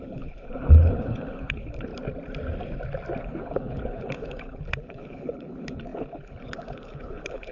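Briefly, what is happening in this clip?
Underwater sound picked up by a GoPro Hero7 Black held below the surface while snorkeling: muffled water movement with a steady crackle of faint sharp clicks.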